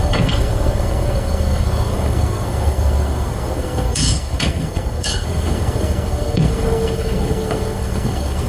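Small bubble level and metal shelf bracket being handled against a wall: a few sharp clicks and light knocks, the loudest about four seconds in, then two more about a second apart, over a low steady hum.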